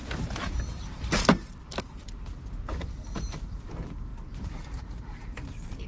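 Metal dog-grooming gear, a grooming arm and table parts, being lifted and shifted about: a string of knocks, clatters and creaks, the loudest knock about one and a half seconds in, over a low steady rumble.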